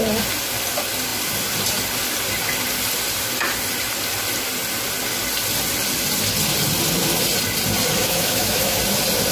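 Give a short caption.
Onions and peppers sizzling in oil in a stainless steel skillet, a steady hiss.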